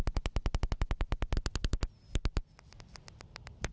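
A cheap high-voltage spark module arcing against a pop-pop snapper as a fast, even crackle of electric snaps, about fourteen a second. It stops about two seconds in, leaving a few single snaps after. The snapper does not go off, which is put down to it being conductive.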